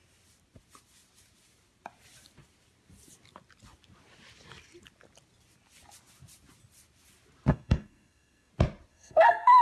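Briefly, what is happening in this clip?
Long-haired Weimaraner howling and whining in a string of drawn-out calls that fall in pitch.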